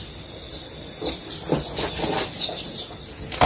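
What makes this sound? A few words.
cat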